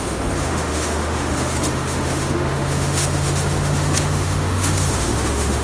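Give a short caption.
Rustling and crackling through dry grass and brush, with scattered light clicks, as terriers and their handler move through it.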